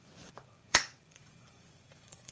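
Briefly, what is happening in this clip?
Eggs cracked open one after another.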